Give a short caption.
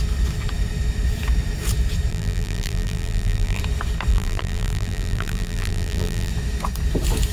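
A CD digipak, its booklet and paper obi strip being handled: scattered light clicks, taps and paper rustles, over a steady low rumble.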